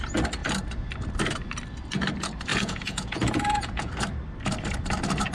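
A catamaran's bedded window being worked loose from its sealant: a quick, irregular run of scrapes and creaks, about two or three a second, with a short squeak about halfway through.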